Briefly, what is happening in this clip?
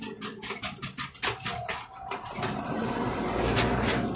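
Deutz tractor engine running while driving, heard from inside the cab.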